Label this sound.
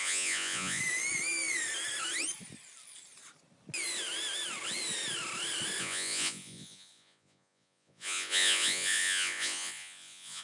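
drill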